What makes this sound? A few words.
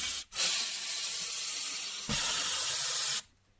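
power ratchet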